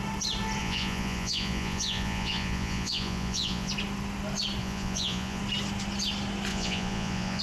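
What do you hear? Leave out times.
A bird calling over and over.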